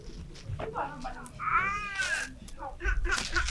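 A quiet pause with a short, faint voice-like sound that rises and falls in pitch around the middle, and a sharp snap about three seconds in.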